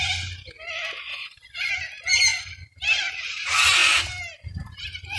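Birds giving a run of harsh, rasping calls, about half a dozen in a row, the loudest about three and a half seconds in.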